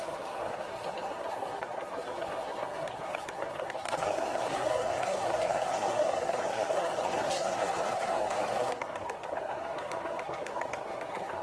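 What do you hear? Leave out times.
Crinkling of candy wrappers and irregular clicks of hard sweets being handled.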